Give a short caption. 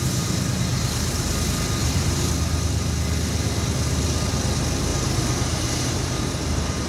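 Freight train passing close by.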